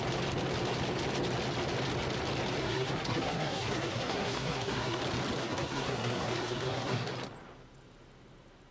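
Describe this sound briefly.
Ryko SoftGloss XS 2 car wash running, heard from inside the car: cloth brushes spinning and slapping against the car with water spraying, a loud steady wash noise over a low hum.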